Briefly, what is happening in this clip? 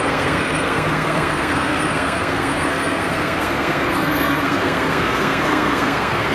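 Steady drone of distant engines, with a low hum running through it.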